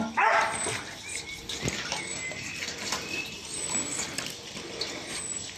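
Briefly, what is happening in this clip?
Schipperke puppies yapping.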